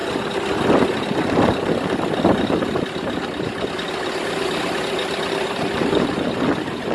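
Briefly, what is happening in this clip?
Scania R500's V8 diesel idling steadily.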